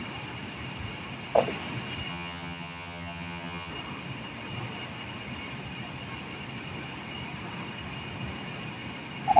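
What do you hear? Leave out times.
Night insects chirping steadily.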